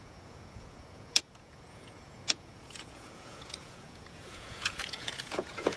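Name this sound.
handling noise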